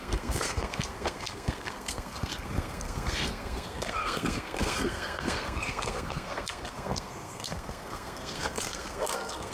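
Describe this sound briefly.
A person eating close to the microphone: biting and chewing raw vegetables and rice, with many short, sharp crunches and clicks scattered throughout.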